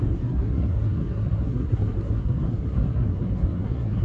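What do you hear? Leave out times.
A car driving at road speed, heard from inside the cabin: a steady low rumble of road and engine noise that holds even for the whole stretch.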